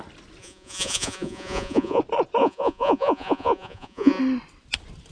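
A man laughing heartily in a run of about eight quick 'ha' bursts. Before it comes a brief rush of noise, and after it a short voiced exclamation and a single sharp click.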